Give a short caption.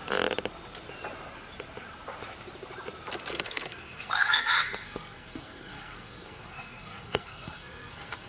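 Outdoor bird ambience.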